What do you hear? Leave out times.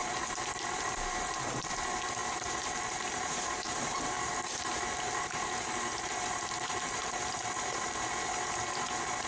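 Scattered clicks and knocks of utensils being handled.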